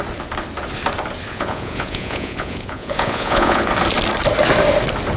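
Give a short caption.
Engine coolant dripping and pattering from the loosened lower radiator hose into a drain pan, with light clicks of the hose being worked by hand.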